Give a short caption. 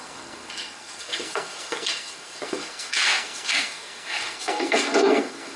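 Old steel bar clamps with wooden handles being set and tightened over wooden blocks.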